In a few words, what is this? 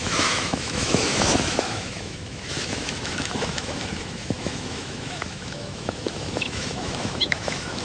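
rustling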